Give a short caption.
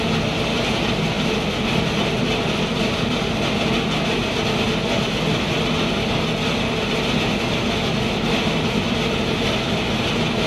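Vertical wood flour grinding mill and its cyclone blower running steadily, an even mechanical hum with hiss that holds constant throughout.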